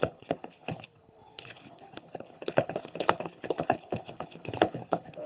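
Spatula beating thick cake batter in a bowl: an irregular run of soft knocks and wet slaps as it strikes the bowl, a few times a second.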